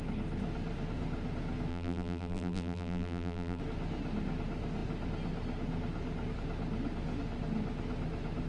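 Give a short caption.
Isuzu Erga Mio city bus's diesel engine running steadily, with no change in pitch.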